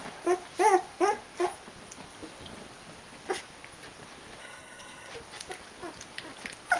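16-day-old Rhodesian Ridgeback puppies whining and crying: one loud cry falling in pitch at the start, a few short cries over the next two seconds, then more whines near the end. These are hungry puppies calling for their mother to feed them.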